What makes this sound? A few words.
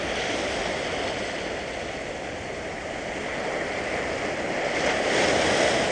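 ocean waves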